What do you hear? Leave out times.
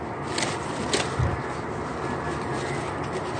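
Large leaves rustling and crinkling as they are handled and tied onto a woven waistband.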